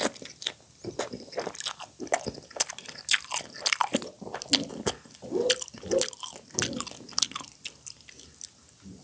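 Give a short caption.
Close-miked eating of noodles from soup.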